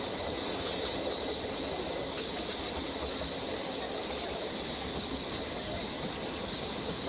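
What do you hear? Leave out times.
Steady rumble and clickety-clack of a train running at speed, heard through an open coach window, with an E6 series Shinkansen running alongside on the next track.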